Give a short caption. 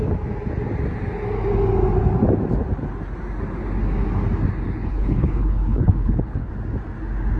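Dodge Charger SRT Hellcat's supercharged 6.2-litre V8 idling at a standstill, with road traffic passing alongside.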